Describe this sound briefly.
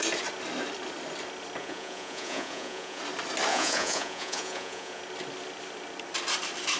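A spatula scraping and clinking in a stainless steel mixing bowl of thin sweet potato pie batter, with a few separate knocks as the bowl is handled and lifted.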